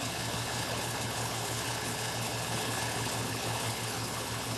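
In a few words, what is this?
car engine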